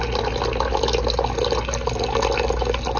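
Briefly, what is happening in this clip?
Water trickling from the mouth of a lion-head wall fountain and splashing into the basin below.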